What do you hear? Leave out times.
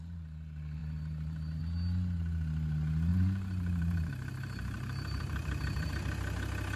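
Land Rover Discovery Td5's five-cylinder turbodiesel engine working off-road.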